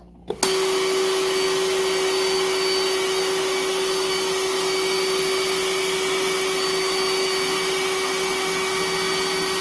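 Roomba Clean Base self-emptying dock running: its suction motor pulls the dirt out of the docked robot's bin. It starts abruptly about half a second in and then runs steadily with a constant hum.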